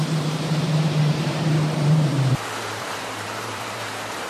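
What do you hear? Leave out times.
Outboard engines of a patrol boat running at speed over the rush of water and wind, the engine drone growing louder as the boat comes alongside.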